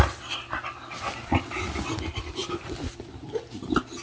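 English bulldog puppy and American bulldog panting and breathing heavily as they play, with a few sharp knocks, the loudest just after the start.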